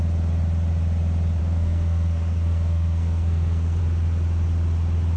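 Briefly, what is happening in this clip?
1963 Cessna 150's four-cylinder Continental O-200 engine and propeller running steadily in flight, heard from inside the cockpit as a constant low drone.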